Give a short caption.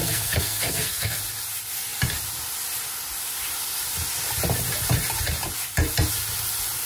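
Sliced onions, tomatoes and green chillies sizzling in a frying pan while a silicone spatula stirs and scrapes them, with repeated knocks of the spatula against the pan.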